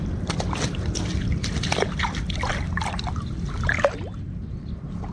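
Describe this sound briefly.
Water splashing and dripping close by as a person wades in swamp water, handling a caught tilapia and a mesh landing net.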